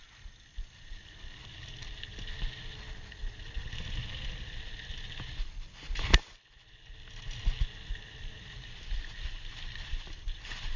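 Scott Scale hardtail mountain bike rolling fast over a dirt track: steady tyre rumble and bike rattle picked up by a chest-mounted camera, with one loud knock about five and a half seconds in.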